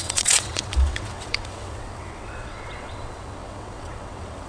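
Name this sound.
campfire twigs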